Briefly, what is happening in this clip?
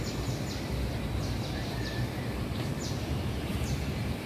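A steady low outdoor rumble.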